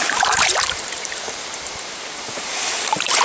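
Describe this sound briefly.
Kayak paddle working calm water: the blades splash and drip in irregular bursts, with short lulls between strokes.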